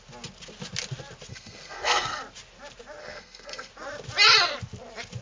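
Three-week-old Belgian Malinois puppies squealing and yelping as they play-fight, with smaller squeaks and low growls between. Two louder squeals stand out, one about two seconds in and a louder, higher one about four and a half seconds in.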